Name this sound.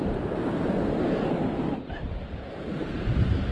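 wind and surf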